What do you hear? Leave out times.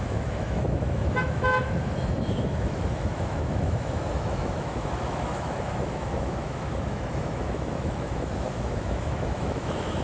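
Steady wind and engine rumble of a motorbike riding through city traffic.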